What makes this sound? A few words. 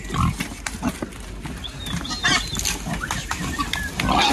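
pig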